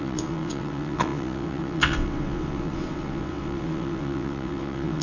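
A handful of scattered computer keyboard and mouse clicks, one about every second or so, as an object is scaled in Blender. A steady low electrical hum runs underneath.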